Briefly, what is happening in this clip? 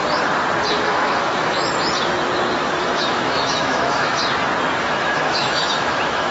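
Many birds chirping in short repeated calls over a steady background hiss.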